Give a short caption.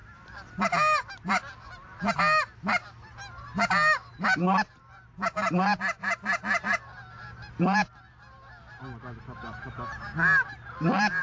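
Canada geese honking.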